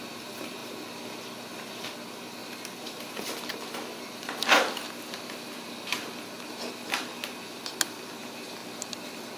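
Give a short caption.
Ragdoll kittens playing on a cardboard scratcher: scattered light taps and claw scratches.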